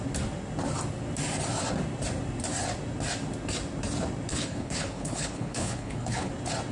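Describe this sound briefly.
A spatula scraping and stirring thick, cooking tomato and plum chutney around a wok.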